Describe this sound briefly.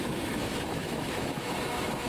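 A Norfolk Southern freight locomotive's air horn sounds at close range.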